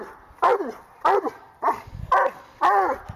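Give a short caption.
Young bloodhound treeing a raccoon.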